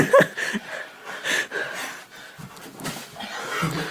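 Play-fighting in a small room: a sudden loud knock with a short falling yelp at the very start, then quieter scuffling and breathing with another brief burst about one and a half seconds in.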